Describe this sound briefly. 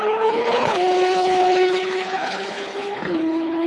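Ferrari FXX K's V12 engine accelerating hard.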